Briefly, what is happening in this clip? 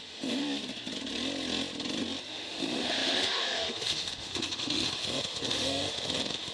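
Off-road vehicle engines revving, their pitch climbing and dropping over and over as the throttle is worked.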